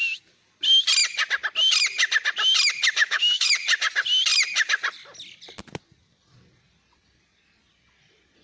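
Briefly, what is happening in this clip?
Grey francolin calling: a single short note.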